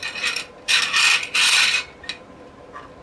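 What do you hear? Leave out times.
Metal tension poles being handled and fitted together.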